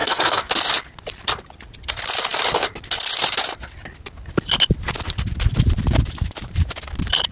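Ratcheting wrench tightening nuts on metal fence pipe connectors: bursts of rapid ratchet clicking with metal clinks, then a few low knocks near the end.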